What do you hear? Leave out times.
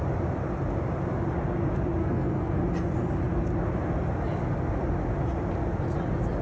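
Jet airliner cabin noise in flight: a steady low rumble of engines and airflow.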